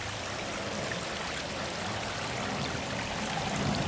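Water running and trickling steadily over the stones of a newly built garden-pond cascade, pumped round on its first test run.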